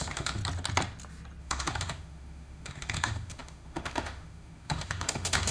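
Typing on a computer keyboard: several short bursts of keystrokes with brief pauses between them.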